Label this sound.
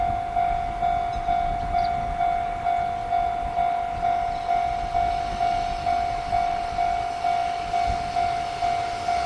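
crossing bell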